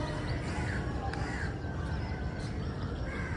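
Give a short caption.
Birds calling now and then, short separate calls, over a steady low background rumble of outdoor ambience.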